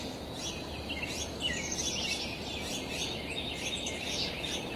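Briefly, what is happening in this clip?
Songbirds singing.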